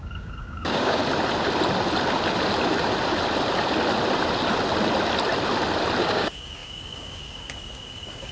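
Shallow stream trickling and splashing over rocks, cutting in abruptly about half a second in and cutting off just as suddenly about two-thirds of the way through. After it comes a steady high tone with a few faint ticks.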